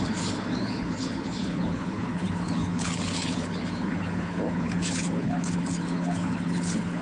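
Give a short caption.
Outdoor ambience with small birds chirping now and then over a steady low hum.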